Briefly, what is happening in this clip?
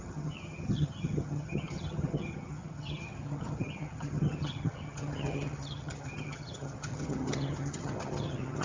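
A horse's hooves thudding on grass as it trots and canters in a circle.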